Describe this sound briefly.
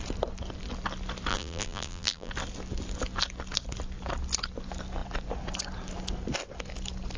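Close-miked eating of roast chicken: biting into and chewing the meat and skin, with a constant run of small sharp crunching clicks. A steady low hum runs underneath.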